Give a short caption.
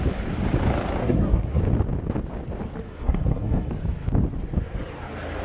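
Rescue helicopter hovering overhead during a hoist lowering, its rotor noise mixed with rotor-wash wind buffeting the microphone in a steady, fluttering rumble.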